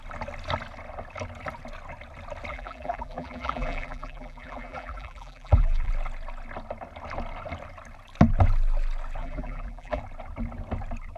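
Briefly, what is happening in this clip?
Water lapping and splashing against a plastic kayak hull as it is paddled along. Six dull low thumps come in three pairs, the loudest sounds here.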